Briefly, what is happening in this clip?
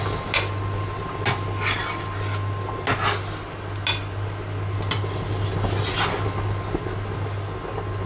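Perforated metal skimmer clinking against a stainless steel pot and a bowl while foam is skimmed off boiling broth.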